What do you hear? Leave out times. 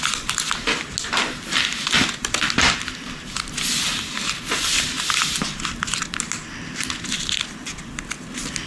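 Coloured origami paper crinkling and rustling as it is folded and creased by hand.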